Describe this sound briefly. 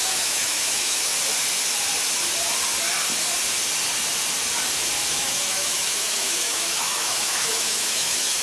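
A steady hiss at an even level, with faint voices in the background now and then.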